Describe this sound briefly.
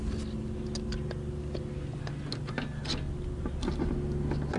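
Scattered small clicks, taps and rattles from a replacement control board for an Atwood/Dometic RV water heater being handled, fitted and screwed into the heater's metal compartment. A steady low hum runs underneath.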